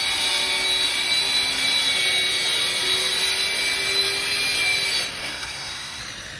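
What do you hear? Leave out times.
Handheld electric circular saw cutting a sheet of plywood.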